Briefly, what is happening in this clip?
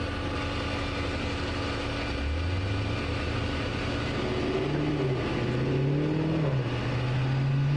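Vehicle engine idling steadily.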